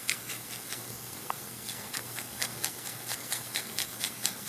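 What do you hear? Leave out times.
Garlic clove rubbed on a small fine hand grater.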